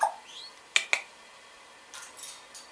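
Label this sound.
parrot claws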